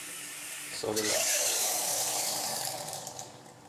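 Steam cleaner blowing steam into a blocked sink drain through a foam-rubber nozzle pressed over the outlet. A steady hiss gives way about a second in to a sudden, louder rough noise that fades over the next two seconds as the steam pushes through the siphon.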